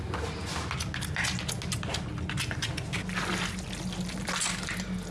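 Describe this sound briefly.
Wet squelching and clicking of hands working raw chopped meat and sausage casing.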